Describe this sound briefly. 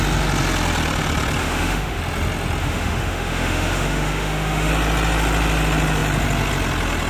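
Massey Ferguson 385 tractor's four-cylinder diesel engine running under load while pulling a tined cultivator through the soil.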